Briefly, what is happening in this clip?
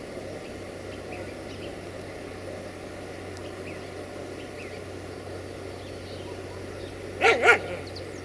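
Village ambience.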